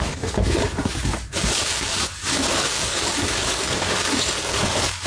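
Bubble wrap and plastic packing crinkling and rustling as they are pulled out of a cardboard box, with scattered sharp crackles and a few knocks of handling.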